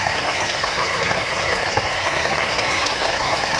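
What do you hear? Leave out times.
Squares of steamed gram-flour and coriander dough (kothimbir vadi) deep-frying in hot oil in a kadhai: a steady sizzle that grows a little louder, with a few sharp pops.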